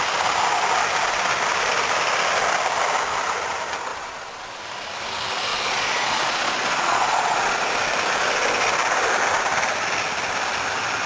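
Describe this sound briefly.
OO-gauge model train running along the track, its motor and wheels making a steady rolling whirr that grows louder and fades several times as the trains pass close.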